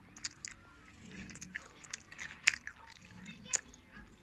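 Scattered sharp clicks and crunches close to the microphone, the loudest about two and a half seconds in and another near the end, over faint screaming from a film playing on a TV.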